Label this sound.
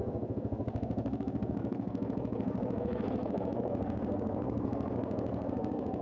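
ATV engine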